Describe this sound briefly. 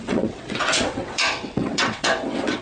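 Irregular clicks, scrapes and metallic clinks of a flathead screwdriver and gloved hands working against the sheet-steel chassis of an HP Pavilion desktop, prying back clips to free the front-panel power switch and LED cable.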